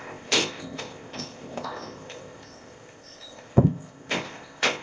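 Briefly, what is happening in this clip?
A house shaking in a strong earthquake: continuous rattling with many sharp knocks and bangs.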